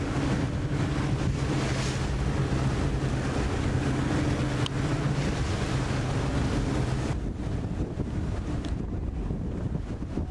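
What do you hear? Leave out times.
Small motorboat running at steady speed, its engine a steady low drone under wind buffeting the microphone and water rushing past the hull.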